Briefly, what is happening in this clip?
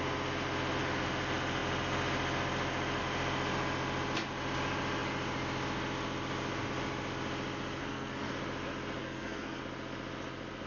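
A machine runs steadily with an engine-like drone.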